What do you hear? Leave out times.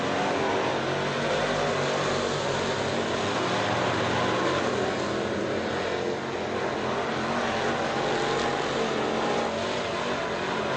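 A field of dirt late model race cars with crate V8 engines running laps at speed.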